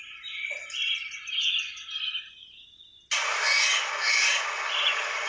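Forest birds chirping. About halfway through, a louder steady rushing hiss starts suddenly and carries on, with the birdsong still heard over it.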